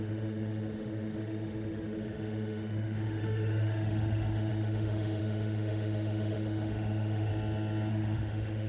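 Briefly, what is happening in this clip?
Modified 5 hp single-cylinder two-stroke Tohatsu outboard running steadily under way, pushing the boat along.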